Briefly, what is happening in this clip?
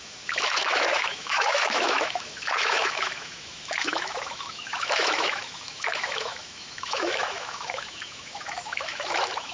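Water splashing and trickling as a person wades into a calm lake and scoops water with her hands.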